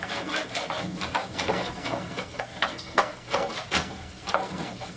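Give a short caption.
Wooden spoon stirring sliced mushrooms in a square grill pan, scraping and knocking against the pan in quick, irregular strokes.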